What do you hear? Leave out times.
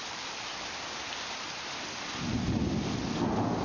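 Steady rain falling throughout.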